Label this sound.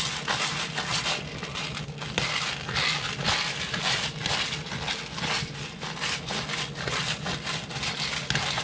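spice grinder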